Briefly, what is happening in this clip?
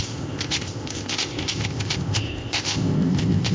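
Stickerless 3x3 speedcube being turned fast during a timed solve: a quick, irregular stream of plastic clicks and clacks as the layers snap round.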